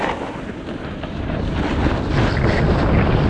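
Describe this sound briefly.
Wind rushing over the microphone while a snowboard slides down a groomed piste, with the board scraping the snow.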